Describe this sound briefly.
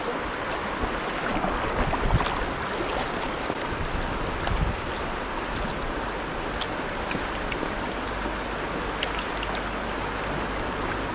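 Steady rush of river water flowing, with a few faint ticks now and then.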